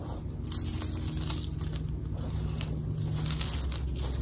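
Hands pulling apart and tossing a large pile of grey dust and lint on carpet: soft, uneven rustling and crinkling. A low steady hum runs underneath.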